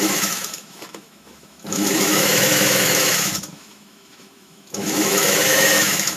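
Industrial sewing machine running in three runs as it topstitches a seam in denim jeans: a short burst just under half a second in, then two longer runs of about one and a half seconds each, stopping in between.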